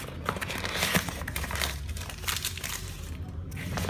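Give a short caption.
Packaging being handled: crinkling and rustling with many small clicks and knocks.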